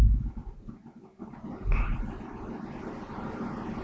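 Two soft, low thuds, one at the start and a weaker one about two seconds in, over faint steady room noise.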